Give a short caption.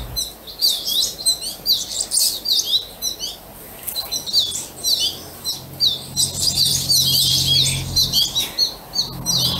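Small songbirds chirping, many short high calls in quick succession with a few brief lulls.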